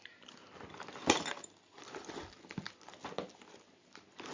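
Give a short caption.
Cardboard LEGO set box being handled and opened, with rustling, scraping and a few sharp knocks.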